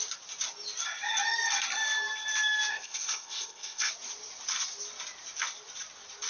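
A rooster crowing once, starting about a second in and lasting about two seconds, over scattered sharp clicks and ticks.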